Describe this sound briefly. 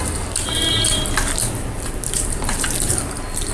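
Fingers mashing rice and kadhi curry together on a stainless-steel plate: soft wet squishes and irregular sticky clicks.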